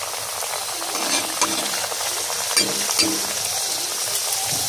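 A spring roll deep-frying in hot oil in a metal kadai, a steady sizzle. A little over two and a half seconds in, two sharp taps of a utensil against the pan, about half a second apart.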